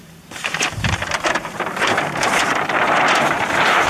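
Large paper presentation sheets rustling and crackling as a page is lifted and flipped over, starting about half a second in and getting louder.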